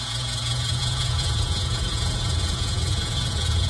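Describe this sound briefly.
HO scale Rapido 44-ton diesel switcher model giving a steady, low diesel-engine idle rumble from its sound speaker, with a constant hiss over it.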